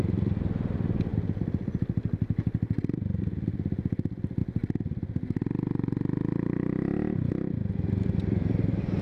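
125cc motorcycle engine running while being ridden, its exhaust beat a fast steady pulse, with the engine note shifting about two-thirds of the way through as the revs change.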